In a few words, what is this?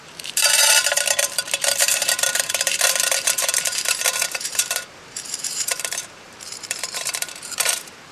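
popcorn kernels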